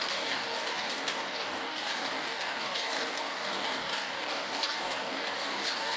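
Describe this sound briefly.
Plastic vacuum-bagging film crinkling and crackling as hands press and smooth it down over a resin-wet foam part. A steady machine hum runs underneath.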